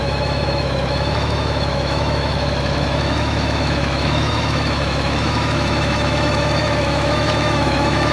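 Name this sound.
motorcycle engine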